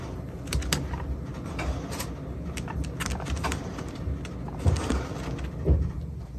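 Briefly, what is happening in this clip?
Guinea pig moving about at a wooden hay rack: scattered light clicks and rustles at an uneven pace.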